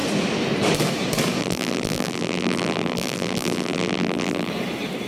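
Fireworks going off: about seven sharp bangs, roughly one a second, over a continuous crackling of bursting stars.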